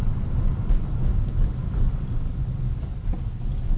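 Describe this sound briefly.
Steady low rumble of a car's engine and tyres heard from inside the cabin while driving, with two faint clicks.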